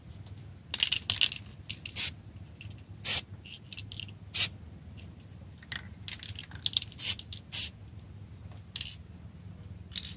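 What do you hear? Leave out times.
Hand pruning shears snipping twigs off a dug-up yellow mai (Ochna) tree: a long series of sharp clicks and cuts, with the leafy branches rustling in short bursts as they are handled.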